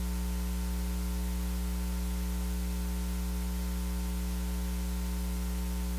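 Steady electrical mains hum, a low, unchanging buzz, with a brief short noise right at the start.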